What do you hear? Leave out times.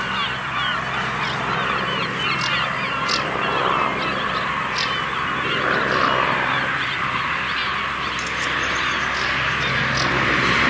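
A large flock of birds calling, with many short calls overlapping without pause, over the steady distant drone of a BK 117 helicopter flying away.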